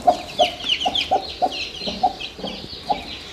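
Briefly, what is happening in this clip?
A brood of chicks peeping constantly in rapid, short, high falling notes, while a hen clucks in a low repeated run.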